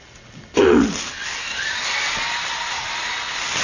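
Abrupt start of a new recording about a second in, with a brief loud burst, then continuous crinkling and rustling of tissue and wrapping paper as a present is unwrapped.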